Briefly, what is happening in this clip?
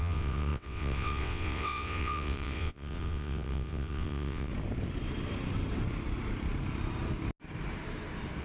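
City traffic and road noise recorded from a moving scooter.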